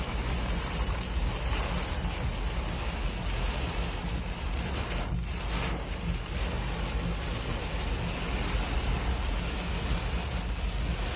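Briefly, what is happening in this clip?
Heavy rain and wind beating on a moving Toyota, heard from inside the cab, over a low steady rumble of engine and tyres.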